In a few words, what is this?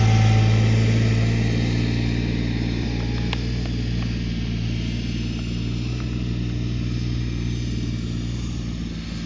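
engine hum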